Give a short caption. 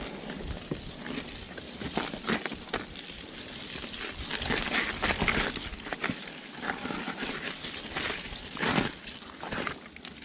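Mountain bike riding a dirt singletrack with patches of snow.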